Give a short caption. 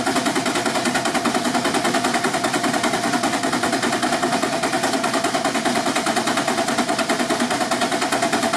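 6 HP Advance steam traction engine working hard under dynamometer load, its exhaust beating in a rapid, steady, even rhythm.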